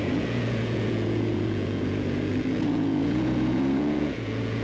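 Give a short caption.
Motorcycle engine running under way, its pitch dipping and climbing a few times as the throttle opens and closes.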